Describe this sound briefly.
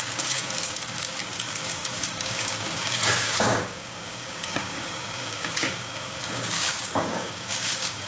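A pot of salted water heating on a stovetop, hissing steadily with scattered crackles as it comes up to the boil.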